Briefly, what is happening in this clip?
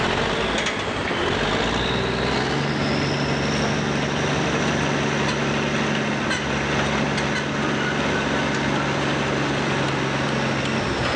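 Diesel engine of a Manitowoc lattice-boom crawler crane running, a steady low drone under a high whine that rises and falls.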